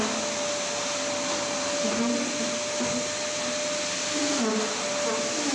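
Single-disc rotary floor machine running steadily as it shampoos carpet: a constant motor noise with a steady whine through it. A few short falling tones come and go over it.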